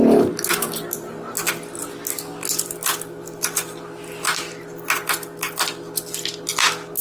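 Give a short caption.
Utility knife cutting and scraping through coarse 60-grit sandpaper around the edge of a wooden sanding-drum disc: a dense string of sharp crackling clicks and scrapes.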